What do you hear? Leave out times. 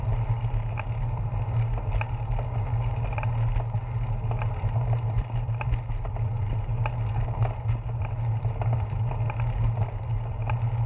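Steady low rumble of a bicycle rolling over pavement, carried through the handlebars into a handlebar-mounted GoPro Hero 4 in its housing, with frequent small ticks and knocks from bumps in the path.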